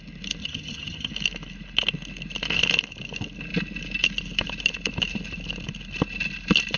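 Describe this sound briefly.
Gravel and small stones clattering into the suction nozzle of a 3-inch gold dredge, heard underwater over the steady drone of the running dredge.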